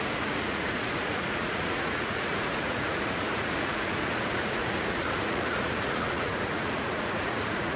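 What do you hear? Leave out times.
Steady wind rushing through the woods.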